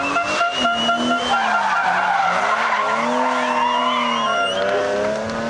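BMW 3 Series (E36) rally car sliding through a corner, its tyres skidding and squealing on loose grit while the engine revs rise and fall. It then accelerates away, with a gear change about four and a half seconds in.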